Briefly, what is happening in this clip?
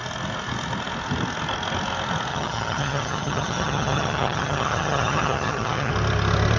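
Farm tractor's diesel engine running under load while ploughing.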